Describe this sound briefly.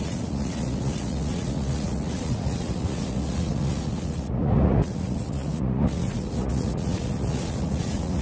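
Replica DeVilbiss GTI Pro spray gun hissing steadily as it sprays metallic base coat on a car body.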